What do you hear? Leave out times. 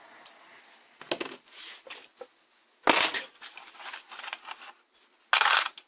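Irregular small metallic clicks and scrapes of a hand tool working screws and parts inside a power inverter's aluminium case and circuit board.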